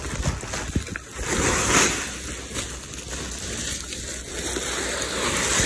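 Wind buffeting the phone's microphone, a steady rushing rumble with a few small knocks from handling.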